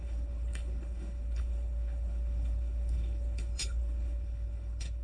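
Small clicks and clinks of cooked auger shells being picked out of a bowl by hand, with one sharper click about four seconds in, over a steady low hum.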